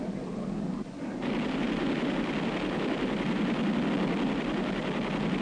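Jet aircraft engine noise, a steady rushing rumble that suddenly grows fuller and brighter about a second in and falls back about a second before the end.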